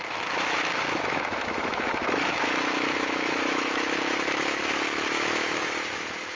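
Street traffic heard from a moving vehicle: a steady rushing noise, with a steady engine hum coming in about two seconds in.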